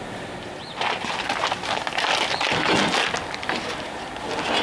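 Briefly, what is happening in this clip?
Irregular rustling, scraping and light knocks of a textured rubber mat being trimmed with shears and pressed into place inside a car trunk.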